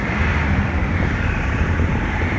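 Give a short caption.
Motorcycle engines idling steadily, a constant low hum with no revving.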